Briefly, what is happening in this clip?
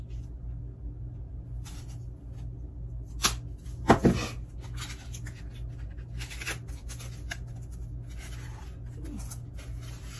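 Hands handling plastic eggs on wooden sticks and a foam disc with dried moss: scratchy rustling with a few sharp clicks.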